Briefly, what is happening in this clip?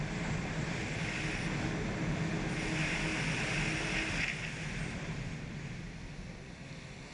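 Stand-up jet ski engine running hard under wind and water rush.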